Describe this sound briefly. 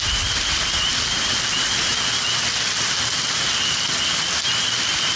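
Steady rain falling on a lake, with scattered individual drops audible in the hiss.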